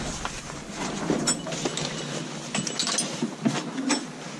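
Handling noise close to the microphone: light rustling with scattered sharp clicks and clinks, several in a cluster about three seconds in.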